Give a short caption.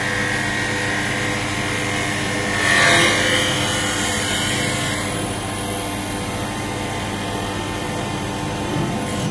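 Mini CNC wood lathe turning a wooden spindle: the motor runs steadily while the cutting tool shaves the spinning wood with a loud, hissing cut.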